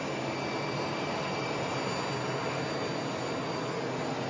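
Steady jet-turbine noise: a broad rush with thin, high whining tones above it.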